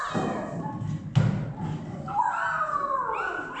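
A child's voice in a long falling cry, with a sharp thump about one and a half seconds in.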